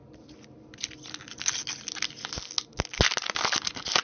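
Foil-wrapped trading-card pack crinkling and tearing as it is opened by hand: a dense run of crackles and crisp clicks starting about a second in.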